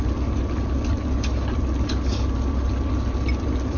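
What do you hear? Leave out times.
Sauce with beef and octopus simmering in a tabletop grill pan, bubbling steadily, with scattered light clicks of chopsticks against the pan and soft eating sounds. A steady low hum runs underneath.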